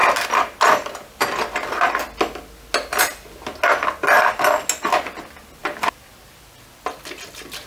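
Old metal bicycle parts (derailleurs, brake levers, stem, washers and headset cups) clattering and clinking against each other in a plastic tub as a gloved hand rummages through them, in quick irregular runs. The clatter stops about five and a half seconds in, and a few fainter clinks follow near the end.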